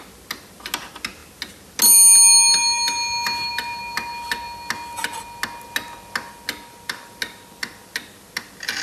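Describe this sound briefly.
Antique Welch mantel clock ticking steadily.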